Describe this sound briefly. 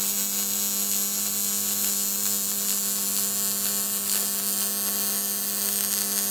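AC TIG welding arc on an aluminium exhaust pipe.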